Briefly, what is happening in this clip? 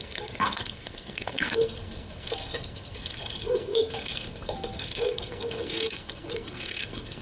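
A spoon stirring thick stew in a glazed clay pot.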